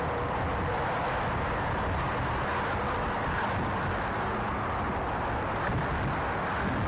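Freight train cars rolling downgrade, a loud, steady rumble of wheels on rail.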